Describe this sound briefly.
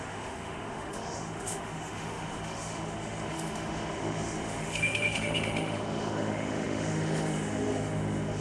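Birds chirping: many short, high chirps throughout.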